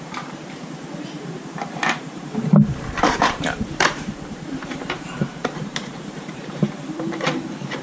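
Grey plastic waterproof battery box being moved and handled on a table: one sharp thump about two and a half seconds in, followed at once by a quick run of clicks and knocks, then a few light taps.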